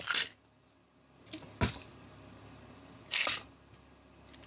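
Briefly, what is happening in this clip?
Small plastic pill bottles being flipped and landing on each other and on a hardback book: irregular sharp plastic clicks and clatters, some single and some in quick clusters of two or three.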